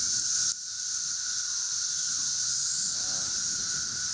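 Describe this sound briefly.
Dense chorus of 13-year periodical cicadas (Brood XIX).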